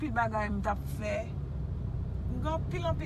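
Talking over the steady low rumble of a car, heard from inside the cabin as it drives.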